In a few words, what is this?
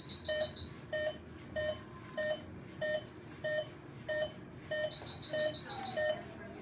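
patient monitor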